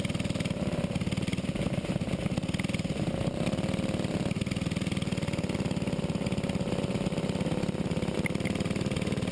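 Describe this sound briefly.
Racing go-kart engine heard close from the kart itself, running hard at track speed, its note dropping and climbing again several times as the driver lifts off and accelerates through the corners.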